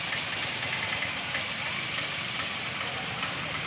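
Small engines of an auto rickshaw and motorcycles running at low speed through flooded potholes, with a steady high hiss over them.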